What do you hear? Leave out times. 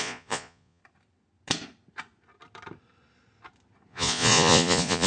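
Electric arcing between two probes on a charred circuit board.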